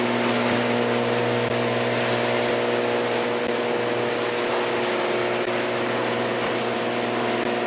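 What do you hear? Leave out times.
Electric garage door opener running as it lifts a sectional garage door, a steady motor hum over an even rushing noise from the moving door.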